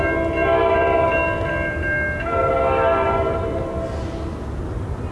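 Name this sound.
train horn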